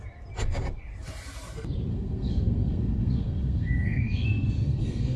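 Outdoor ambience: small birds chirping a few times, one call rising, over a steady low rumble. A couple of sharp knocks sound about half a second in.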